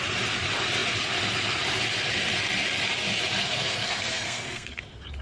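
Hand-cranked apple peeler-corer turning an apple on its threaded shaft while the blade pares off the peel: a steady mechanical noise that stops about four and a half seconds in.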